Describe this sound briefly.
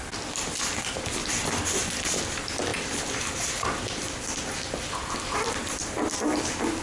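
Week-old Siberian husky puppies nursing.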